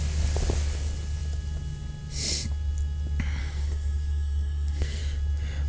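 Motorised equatorial telescope mount slewing its RA axis for polar alignment: a steady whine of several thin tones over a low hum. A few breaths near the microphone, about two and a half seconds in and again around five seconds.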